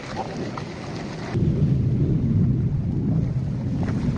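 Wind buffeting the camera microphone: a loud low rumble that sets in about one and a half seconds in.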